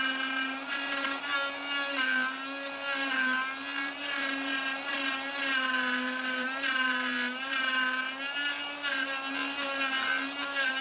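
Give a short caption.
Ryobi router running at speed while its bit cuts the edge of a pine clock blank, a steady high whine with many overtones. Its pitch dips and recovers slightly again and again as the cutter bites into the wood.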